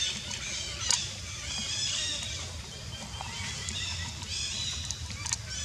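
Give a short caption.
High-pitched animal calls: short chirps repeated in quick clusters throughout, over a steady low rumble.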